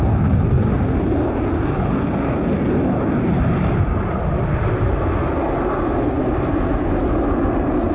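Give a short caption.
Fixed-wing aircraft flying by at an airshow, its engine noise loud and continuous.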